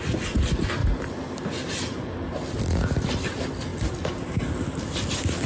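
Kitchen knife slicing through a stack of thinly sliced raw beef, with a few soft, scattered knocks of the blade on a plastic cutting board.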